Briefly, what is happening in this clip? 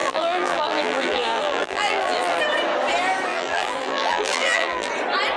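Several voices talking and laughing over one another in a large, echoing indoor hall, with no single voice standing out.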